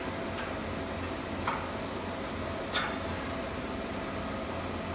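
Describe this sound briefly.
Steel parts clinking and knocking against a steel welding jig as it is loaded by hand: several sharp metallic clinks.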